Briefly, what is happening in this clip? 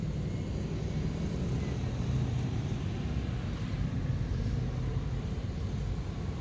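Suzuki Every (DA17W) kei van's small engine idling steadily, heard close at the rear of the van.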